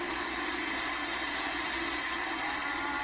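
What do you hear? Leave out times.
Galaxy DX-2547 CB base station receiving through its speaker: a steady wash of band static and skip noise with faint, garbled distant voices and steady whistling tones, while the channel knob is turned.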